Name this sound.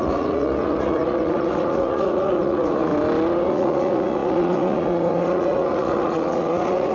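boat engine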